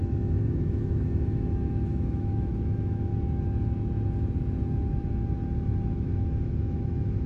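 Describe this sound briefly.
Boeing 777-200LR's GE90 turbofan engines at takeoff power, heard from inside the cabin through the takeoff and climb-out: a loud steady rumble with a few steady whining tones that shift pitch several times.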